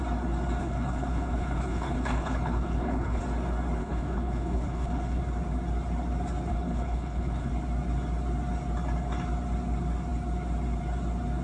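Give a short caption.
Steady low rumble of a train running along the track, from a cab-view video played through a screen's speaker and picked up by a phone.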